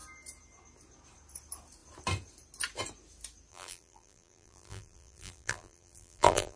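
Clicks and light knocks of kitchen handling, a steel knife and bangles against steel plates, as fried capsicum bajji are split and stuffed; the loudest knock comes about six and a half seconds in. A cricket chirps steadily and faintly behind.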